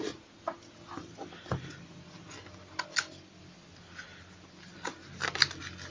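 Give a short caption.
Cardboard smartphone box and its paper inserts being handled while opening it: scattered rubs, scrapes and light knocks of cardboard and paper.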